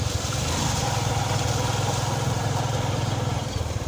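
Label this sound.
motorcycle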